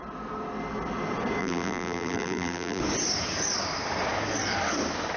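Grand Central Class 180 Adelante diesel multiple unit passing through the platform at speed. Its noise builds over about two seconds, holds loud, then begins to ease, with a few short high squeals about two and a half to four and a half seconds in.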